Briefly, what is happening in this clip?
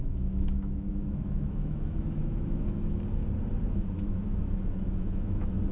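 A van driving on wet city streets, heard from inside the cabin: a steady low engine and road rumble.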